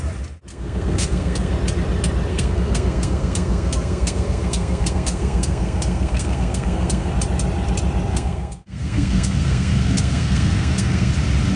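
Diesel locomotive engine running steadily, with a regular fast ticking about three times a second over it. The sound drops out briefly twice, about half a second in and near the end.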